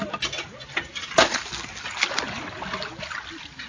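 A wooden plank striking and breaking thin lake ice: one sharp crack about one and a half seconds in, with small clinks of ice fragments between.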